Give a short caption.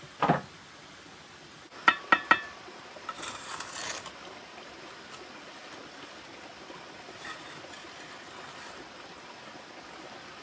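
Sharp ringing clinks of hard objects knocking together, a few at a time in two clusters, with short bursts of scraping between them.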